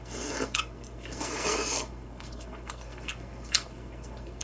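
Jjamppong noodles being slurped up in two hissy pulls, the second longer, followed by chewing, with a few sharp light clicks.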